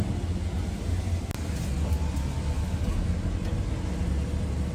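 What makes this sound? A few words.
car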